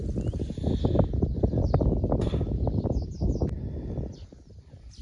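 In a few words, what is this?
wind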